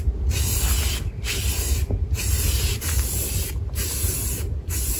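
Aerosol spray can of Rust-Oleum 2X Ultra Cover paint-and-primer hissing faintly in about six short spurts, each under a second, with brief pauses between, as a white coat is sprayed onto the model boat hull.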